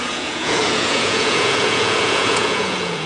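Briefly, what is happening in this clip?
Vintage 1976 Hoover Dustette 2614B hand-held vacuum cleaner switched on and run over carpet: a steady motor hum under a rush of air that swells and dips repeatedly as the nozzle is worked.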